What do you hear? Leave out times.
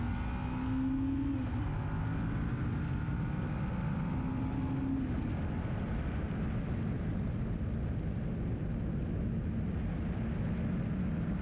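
Motorcycle engine idling steadily.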